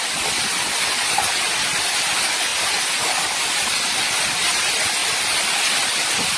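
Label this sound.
rain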